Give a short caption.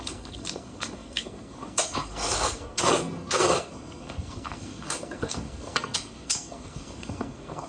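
Close-miked eating.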